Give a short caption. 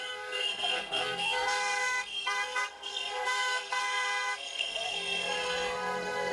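Several car horns sounding together in long held blasts from a line of cars.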